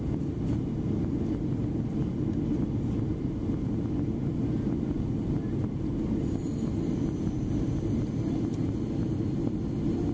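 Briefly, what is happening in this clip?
Steady cabin drone of a Boeing 777-200ER in its climb after takeoff, heard from a window seat beside the wing: the Rolls-Royce Trent 800 engines and rushing airflow, a deep, even rumble.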